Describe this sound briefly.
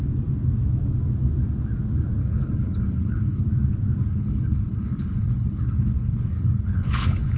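Steady low rumble.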